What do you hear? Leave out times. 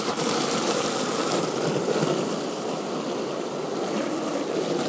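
Skateboard wheels rolling over wet pavement.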